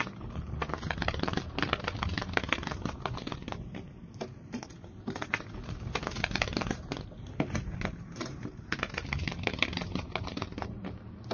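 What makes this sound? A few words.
clicking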